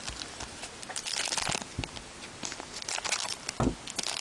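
Foil trading-card pack wrappers and cards being handled, crinkling in three short crackly flurries, with a soft thump a little before the end.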